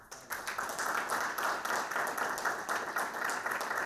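Small audience applauding: a dense round of many hands clapping that starts at once and keeps going.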